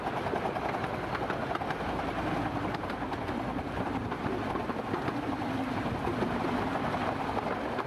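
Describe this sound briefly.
A 15-inch-gauge miniature steam locomotive of the Romney, Hythe and Dymchurch Railway working hard along the line. It makes a steady, rapid beat over the running noise of the train.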